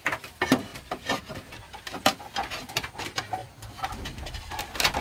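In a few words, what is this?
wooden boards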